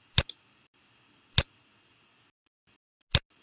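Computer mouse button clicks: a faint one, then three sharp single clicks spaced about one to two seconds apart, over low steady hiss.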